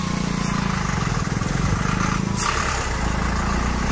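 Steady low engine rumble, like a vehicle idling, with a brief hiss about two and a half seconds in.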